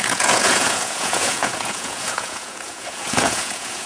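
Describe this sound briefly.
Camouflage fabric of a pop-up hunting blind rustling and flapping in uneven swells as it is unfolded and spread out by hand.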